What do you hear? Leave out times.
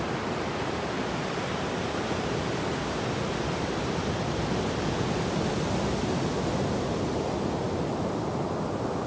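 Ocean surf breaking on a sandy beach and foam washing up the shore.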